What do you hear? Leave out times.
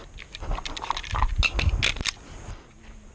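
Semi-automatic pistol fired at close range, shot after shot in quick pairs and short strings.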